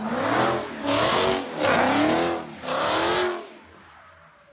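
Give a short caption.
Dodge Challenger doing donuts on asphalt.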